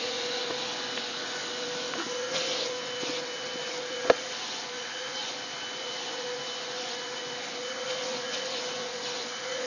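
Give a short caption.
Vacuum cleaner running steadily with a constant whine, its nozzle worked over a dog's coat.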